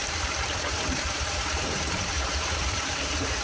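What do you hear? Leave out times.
Grated-potato fritters deep-frying in hot oil in a pan, a steady sizzle and bubble. A few faint clicks come through it as a metal fork knocks against the pan while turning them.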